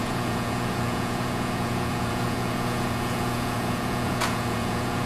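Steady low hum of room background noise, with a faint click right at the start and another about four and a half seconds in.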